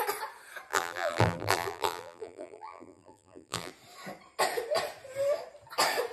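A girl coughing in short, repeated fits after a sip of water, amid children's laughter.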